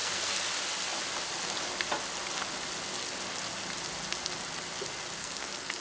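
Battered mussel pancake deep-frying in a wok of hot oil: a steady sizzling hiss with a few small pops and crackles.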